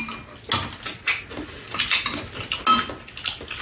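Metal spoons clinking and scraping against ceramic bowls as two people eat, with several short sharp clinks spread through, a few ringing briefly.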